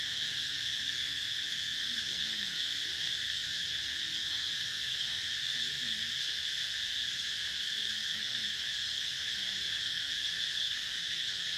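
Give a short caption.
Continuous insect chorus: a steady, unbroken high-pitched buzzing drone that holds the same level throughout.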